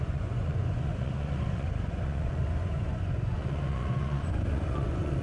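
A motorbike ridden slowly in traffic: a steady low rumble of engine and road noise.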